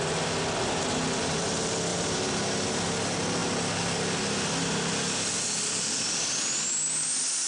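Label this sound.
tractor engine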